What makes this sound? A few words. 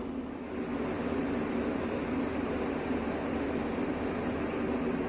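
ship engine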